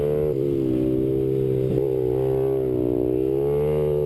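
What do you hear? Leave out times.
RAV SM7 pit bike's 160 cc single-cylinder four-stroke engine heard on board at speed. The revs climb through the gears and fall away under braking.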